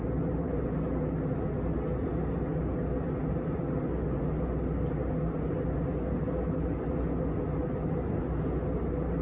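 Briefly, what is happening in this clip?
Steady cabin noise of an Airbus A321 in flight: the low drone of the jet engines and the rush of air along the fuselage, heard from inside the cabin, with a few steady hum tones running through it.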